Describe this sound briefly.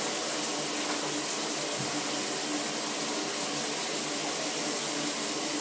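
Shower running steadily behind the curtain: a constant hiss of water spray.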